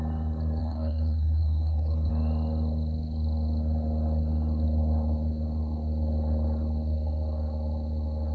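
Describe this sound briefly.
Distant Cessna 172M Skyhawk's four-cylinder Lycoming engine and propeller giving a steady, low drone as the plane climbs away, slowly wavering in level.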